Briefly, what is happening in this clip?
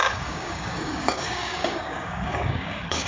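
Strands of sitabhog dough sizzling steadily in hot oil in an aluminium kadai.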